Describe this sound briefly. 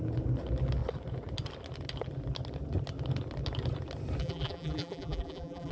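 Steady low rumble of wind buffeting a phone's microphone outdoors, with irregular light clicks and taps scattered through it.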